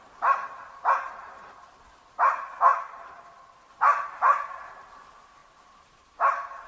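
Hunting laika dog barking in pairs of barks, a pair about every two seconds, eight barks in all, each followed by a short echo.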